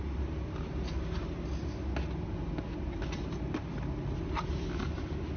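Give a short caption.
Hands handling a laptop and its paper wrapping: intermittent rustling and scraping with a few light clicks, over a steady low rumble.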